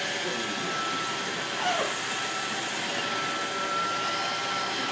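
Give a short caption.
iRobot Roomba robot vacuum running as it drives across a wooden floor with a baby on top: a steady whirring hum with a thin high whine.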